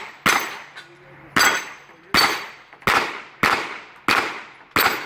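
Pistol-caliber carbine fired in single shots, eight shots in about five seconds at an uneven pace, each trailing off in a short echo.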